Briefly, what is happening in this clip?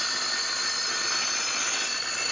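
Bench grinder running with a steel lawnmower blade held against its wheel, grinding the cutting angle onto the edge in slow passes. Under the motor's steady hum.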